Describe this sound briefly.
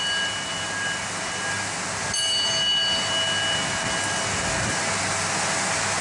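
Altar bell rung at the elevation of the host after the consecration.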